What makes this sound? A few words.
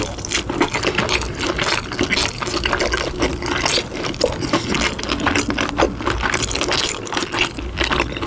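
chewing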